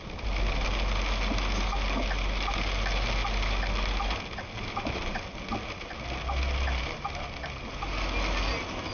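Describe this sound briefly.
Road noise inside a car driving on a wet road in the rain.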